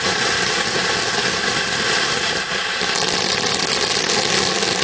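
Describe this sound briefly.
Ground display fountain firework burning: a loud, steady hissing spray of sparks.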